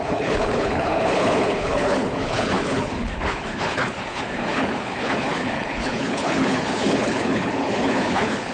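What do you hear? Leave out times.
Freight train passing close by: a loud rumble of wagons with wheels clicking over the rail joints.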